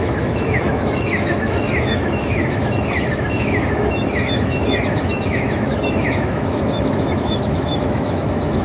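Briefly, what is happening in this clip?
Rose-ringed parakeets calling.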